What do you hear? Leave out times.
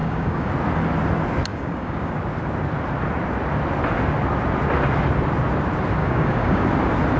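Steady outdoor rumble and hiss with a low hum, like a field recording by a road.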